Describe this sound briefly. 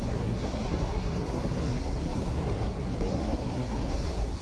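Steady wind rush on the microphone and road noise from a motor scooter riding at speed.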